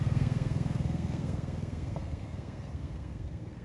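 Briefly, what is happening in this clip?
A passing motor vehicle's engine.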